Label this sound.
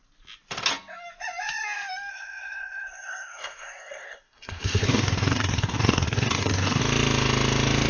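rooster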